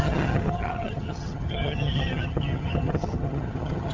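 Wind buffeting the microphone and the low rumble of a moving vehicle, with young men's voices shouting over it. The rumble is heaviest in the first second, then eases.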